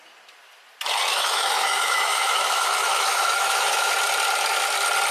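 Electric hand mixer switched on about half a second in, then running steadily with a constant whine as it beats eggs and sugar in a bowl.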